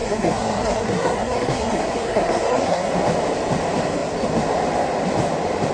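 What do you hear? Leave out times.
Long freight train of loaded car-carrier wagons rolling past at steady speed: continuous noise of steel wheels running on the rails.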